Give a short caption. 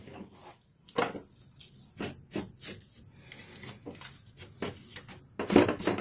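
Clicks, taps and scrapes of small metal and plastic parts as a netbook motherboard is handled on a wooden tabletop and its cooling fan and heatsink are worked loose.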